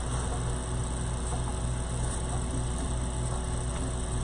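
Low electrical mains hum over a steady hiss, the hum pulsing about four times a second; no other sound.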